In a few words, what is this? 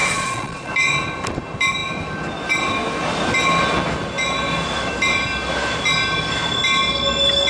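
crossing bell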